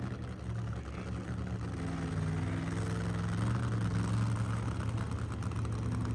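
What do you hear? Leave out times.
Drag-race car engine running, mostly idling.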